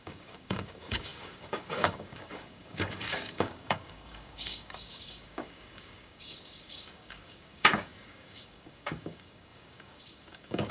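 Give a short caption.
Metal tools and fittings clicking and clattering as they are picked up and handled on a workbench.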